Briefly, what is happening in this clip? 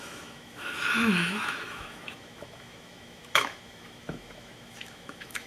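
A person chewing a mouthful of a sausage McGriddle breakfast sandwich, with small wet mouth clicks.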